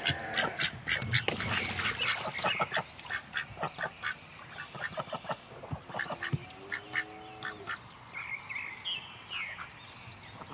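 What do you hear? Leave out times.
A string of recorded animal calls, mostly quacking and other bird calls following one another closely.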